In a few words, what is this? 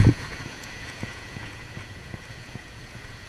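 wind noise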